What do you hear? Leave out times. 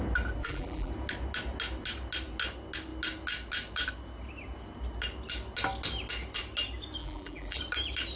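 Rusty cast-iron stove door clinking as it is handled.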